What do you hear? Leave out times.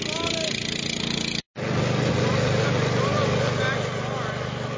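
Small engine on a homemade paddle-wheel boat running steadily at a constant speed.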